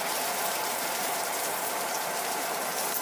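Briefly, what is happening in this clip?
Hot steel scimitar blade quenched in a tray of oil: the oil sizzles and crackles steadily around the blade as it burns on the surface.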